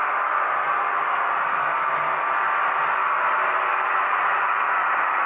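Roco H0-scale class 628.4 diesel railcar model running with its sound decoder, the diesel engine sound coming as a steady, hissy drone from the model's small speaker and growing louder as the model approaches, with faint clicks.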